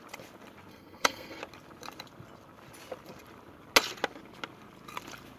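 A utensil knocking against a stainless steel cooking pot while jackfruit chunks and pork leg are stirred: a sharp clink about a second in, a louder one about four seconds in, then a few lighter taps.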